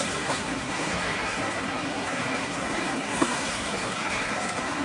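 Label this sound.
engine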